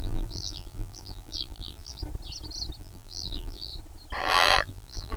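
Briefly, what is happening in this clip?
Barn owl chicks giving harsh begging hisses as they are fed.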